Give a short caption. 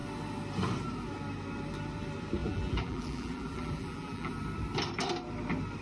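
JCB 3DX backhoe loader's diesel engine running steadily under working load, with a steady whine above the engine note.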